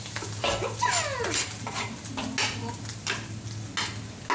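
A cleaver scrapes and knocks against a wooden cutting board over a wok as chopped shallot and garlic are tipped in, with several sharp knocks, the loudest near the end. A high falling whine is heard once about half a second in, slipping down in pitch.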